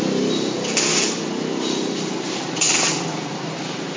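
Arc welding on steel rod: short, hissing bursts from the arc, one about every two seconds, over a steady low hum.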